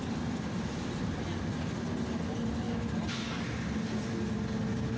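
Steady in-cabin running noise of a Volgabus 5270G2 city bus under way: its natural-gas Yuchai six-cylinder engine and tyres on the road, with a steady low whine. A short hiss comes about three seconds in.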